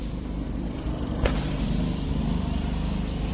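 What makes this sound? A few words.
vehicle engine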